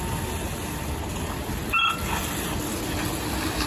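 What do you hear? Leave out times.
City street traffic with an articulated bus passing close by on a wet road.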